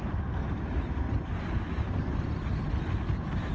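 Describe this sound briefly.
Steady wind rush over the microphone of a motorcycle under way, with the engine and road noise beneath it.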